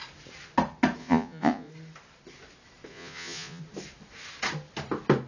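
Small hand drum struck with the bare hands in loose, uneven beats: a quick run of four or five strikes about half a second in, then another cluster near the end, with softer taps between.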